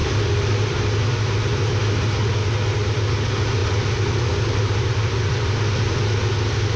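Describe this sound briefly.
Air Tractor 402B's Pratt & Whitney PT6A turboprop engine and propeller droning steadily in flight, heard from inside the cockpit. There is a strong low hum with a wide rush of noise over it, and neither pitch nor level changes.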